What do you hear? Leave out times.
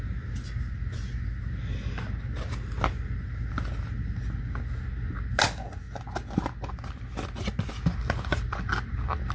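A cardboard Raspberry Pi 4 box being opened and its packaging handled.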